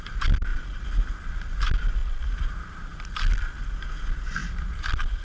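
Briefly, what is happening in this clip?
Skate skis scraping and gliding on groomed snow.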